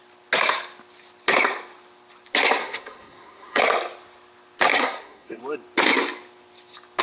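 Wooden skateboard deck slammed repeatedly against a concrete block wall: seven hard wooden cracks, about one a second.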